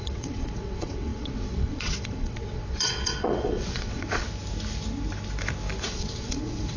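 Metal tweezers working a clear plastic nail-decal sheet: scattered light clicks and crackles, with a sharp clink a little under three seconds in.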